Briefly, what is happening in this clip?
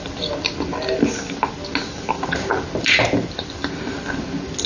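A person chewing and biting into a soft peeled banana, eating it straight off a plate without hands, with wet mouth noises and scattered sharp clicks.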